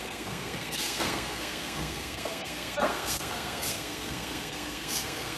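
Steady machinery noise in a shop, broken by several short hisses and a sharp clank about two and a half seconds in.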